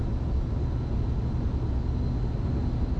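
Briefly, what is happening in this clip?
Scania truck cruising at highway speed, heard from inside the cab: a steady low engine drone with road and tyre noise, and a faint steady high whine over it.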